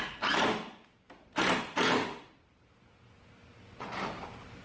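Cordless drill/driver running in four short bursts, in two pairs, as it drives a screw into the wood to pull a warped shelf board tight.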